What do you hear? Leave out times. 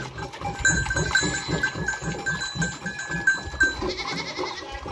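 Goats drinking from a metal water trough, with scattered small knocks and clatters as they crowd around it.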